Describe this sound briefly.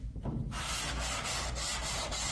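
Hand sanding of primer on a steel car body panel: repeated rubbing strokes of sandpaper, with short pauses between runs.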